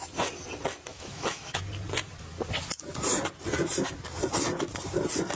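Close-miked chewing and crunching of a mouthful of food, with many quick, irregular crackles and clicks.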